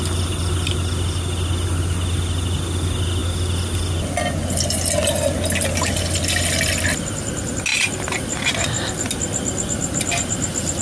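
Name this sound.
camping stove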